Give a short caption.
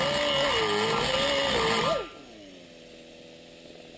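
A high-speed rotary grinder with a greased carbide bit cutting into the aluminium of a cylinder head's exhaust port, its whine wavering in pitch as the bit is pressed in and eased off.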